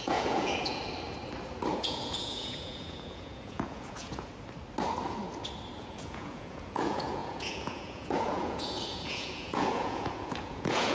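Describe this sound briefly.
Tennis ball being hit with rackets and bouncing on a hard court during a rally.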